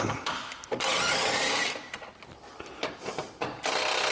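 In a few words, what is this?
power ratchet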